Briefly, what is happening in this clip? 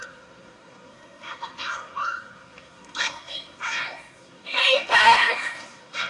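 Women's voices chanting and calling out in short, high-pitched shouts as a sorority step-show routine.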